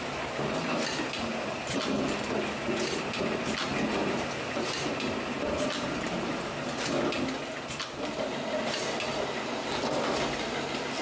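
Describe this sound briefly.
LAB8501 deposit-label labelling machine running with cans on its conveyor and turntable: a steady mechanical clatter with many irregular sharp clicks and knocks.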